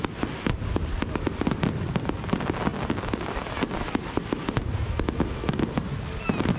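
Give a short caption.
A fireworks display in full barrage: many shells bursting in quick, overlapping succession, a continuous run of bangs and crackles over a low rumble, with no pause.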